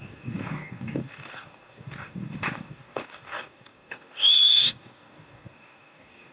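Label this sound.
footsteps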